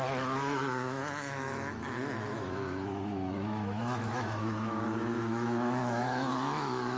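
Off-road race buggy's engine revving as it slides around a dirt-track curve, its pitch wavering up and down with the throttle, over a steady low hum.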